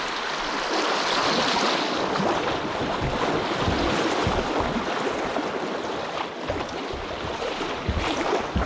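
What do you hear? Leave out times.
River water rushing through a shallow riffle of light rapids around a kayak.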